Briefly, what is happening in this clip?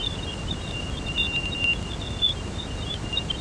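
Jupiter's radio emissions as recorded by a spacecraft and turned into sound: a steady rushing hiss over a deep rumble, with crackling pops and a thin high whistle running through it, and a few louder pops.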